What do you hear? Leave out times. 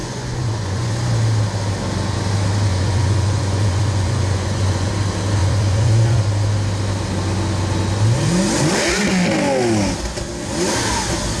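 Lamborghini Aventador LP700-4's 6.5-litre V12 revving while the car stands still.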